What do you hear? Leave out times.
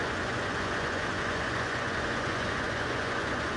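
Diesel rail vehicle's engine running steadily.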